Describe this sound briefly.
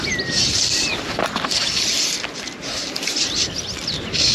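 Fly line being stripped in by hand in short pulls, each pull a brief hiss of line through the fingers and rod guides.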